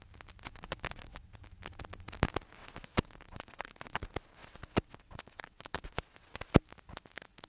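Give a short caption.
Vinyl LP surface noise with the stylus in the run-out groove after the last track.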